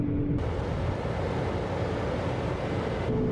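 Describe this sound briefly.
New Holland combine harvester running under load while harvesting wheat and unloading grain through its auger into a grain cart, heard from outside the cab as a loud, steady machine noise.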